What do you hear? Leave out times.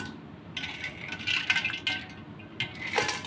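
Ice water splashing and dripping as a wire spider strainer scoops blanched green beans and ice cubes out of a steel pot and tips them into a steel bowl. Ice and metal clink against the steel, with two sharper clatters.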